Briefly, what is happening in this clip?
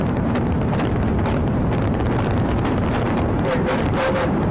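Steady road and wind noise of a police patrol car running at about 90 to 100 mph, heard from inside the car.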